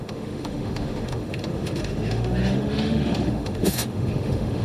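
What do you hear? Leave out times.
Car engine and road noise heard from inside the cabin while driving.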